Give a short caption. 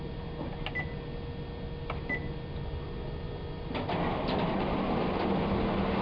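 Photocopier keypad beeping and clicking as its buttons are pressed.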